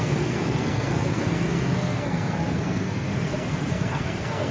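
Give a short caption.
A large coach bus's diesel engine running at low revs as the bus creeps slowly forward, a steady low hum, with voices and street traffic in the background.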